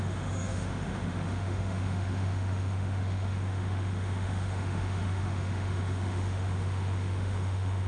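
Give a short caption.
Cold milling machine (asphalt road planer) running steadily, its diesel engine droning under load while it mills the pavement and conveys the millings into a dump truck.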